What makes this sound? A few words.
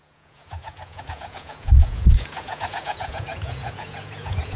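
pigeon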